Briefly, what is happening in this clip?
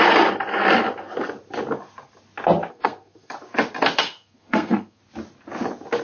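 Wacky Washer toy washing machine being handled and run: plastic rattling and clattering, with the small plastic clothes pieces knocking about inside and scattered clicks and thunks as it is tipped and set down.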